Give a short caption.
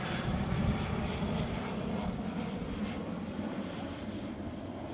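Lockheed U-2S Dragon Lady's single F118 turbofan on a low flyby.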